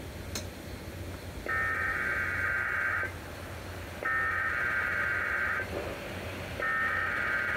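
Sage EAS ENDEC sending an Emergency Alert System SAME header: three identical bursts of data tone, each about a second and a half long with short gaps between. They mark the start of an outgoing alert. A single click comes just before them.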